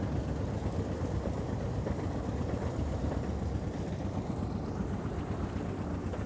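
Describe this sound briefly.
Carrot washing machine running: a loud, steady mechanical rumble that goes on without a break.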